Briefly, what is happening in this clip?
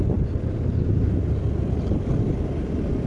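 Motor scooter being ridden.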